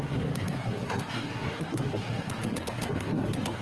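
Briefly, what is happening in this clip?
Light metallic clicks of a steel wrench working a hose clamp bolt on a radiator pipe, scattered irregularly over a steady low rumble.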